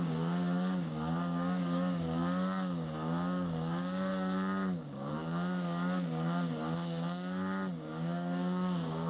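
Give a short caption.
Engine and propeller of a large radio-controlled aerobatic airplane hovering nose-up, its pitch constantly rising and falling as the throttle is worked to hold the hover, with a few brief sharp drops in throttle.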